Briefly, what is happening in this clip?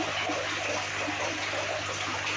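Aquarium water bubbling and trickling steadily from the tank's circulation, over a low steady hum.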